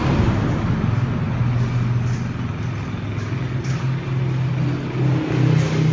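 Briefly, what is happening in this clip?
Steady low mechanical hum with a rushing background noise, like an engine or traffic running nearby, broken by a few faint knocks.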